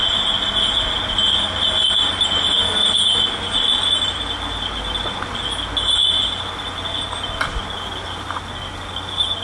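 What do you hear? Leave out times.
A chorus of insects chirping in one steady high-pitched band.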